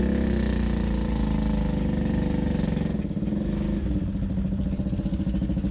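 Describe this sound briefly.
A motor engine running steadily.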